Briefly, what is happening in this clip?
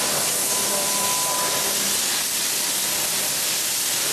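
Steady hiss of industrial machinery.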